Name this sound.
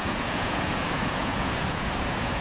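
ocean surf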